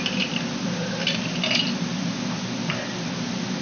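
A man sipping a whisky cocktail from a glass and swallowing: faint mouth and sip sounds with a few soft clicks over a steady low room hum.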